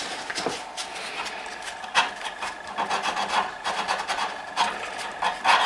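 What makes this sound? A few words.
sandpaper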